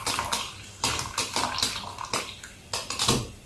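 Cooking liquid poured slowly from a tilted steel pot into another pot of stock, splashing and trickling unevenly, then stopping near the end.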